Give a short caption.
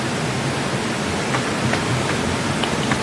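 Steady hiss of open studio microphones, with a few faint ticks.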